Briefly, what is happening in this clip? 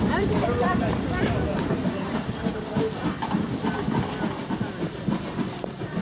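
Train of carriages rolling out of the station, its wheels clicking over the rail joints and slowly fading as it draws away, with people talking on the platform.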